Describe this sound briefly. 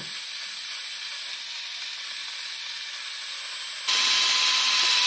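Drill spinning a buffing ball against a metal lever handle, polishing the dull hardware with compound. It runs steadily.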